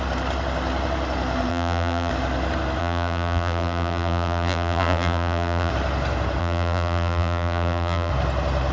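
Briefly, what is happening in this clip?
John Deere 6930 tractor's six-cylinder diesel engine running steadily while ploughing with a mounted reversible plough, with a few short metallic knocks from the implement.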